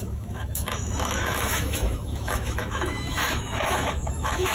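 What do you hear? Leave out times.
DNM USD-6 upside-down air fork being pushed down and rebounding.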